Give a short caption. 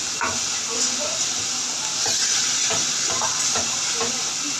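Minced beef frying in vegetable oil in a metal pan, sizzling steadily while a wooden spoon stirs and scrapes it, with a few knocks of the spoon against the pan.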